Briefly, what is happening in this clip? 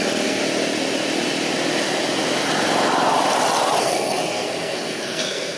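Motor vehicle engines passing by.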